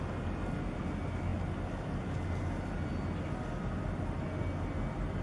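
Steady low drone of ship engines, from the container ship and the harbour tug escorting it, under an even hiss.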